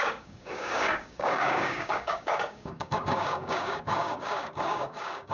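Handsaw cutting through a sheet of plywood: repeated rasping strokes, settling into a steady rhythm of about three strokes a second in the second half.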